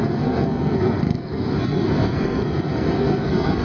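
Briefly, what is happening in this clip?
Hokuriku Shinkansen bullet train running at high speed, heard inside the passenger cabin: a steady, loud rumble and rush of wheels on rails and air.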